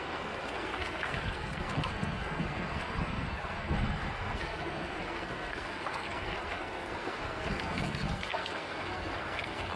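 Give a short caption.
Shallow river flowing over cobbles at the water's edge.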